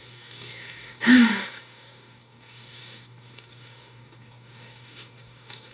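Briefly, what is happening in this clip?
A steady low hum in a small room.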